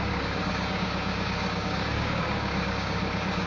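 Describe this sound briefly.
Compact tractor engine running steadily at a low, even speed.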